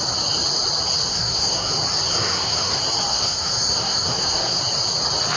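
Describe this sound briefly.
Steady high-pitched chorus of forest insects, with a few short snaps over it.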